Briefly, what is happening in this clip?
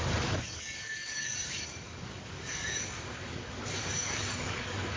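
Loaded coal train's hopper cars rolling past: a steady rumble of steel wheels on rail.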